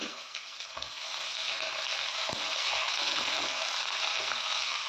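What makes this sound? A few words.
frying onions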